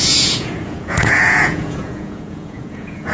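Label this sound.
crow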